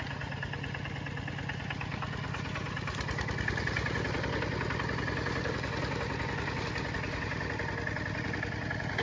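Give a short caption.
Kubota RT120 single-cylinder horizontal diesel on a two-wheel walking tractor, running with a steady chugging beat.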